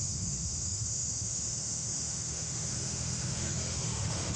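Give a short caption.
Steady outdoor background: a continuous high-pitched insect drone over a low, unbroken rumble.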